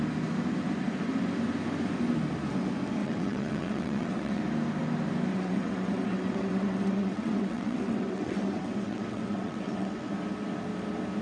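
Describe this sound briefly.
Scania N113CRB city bus heard from inside the passenger cabin while driving.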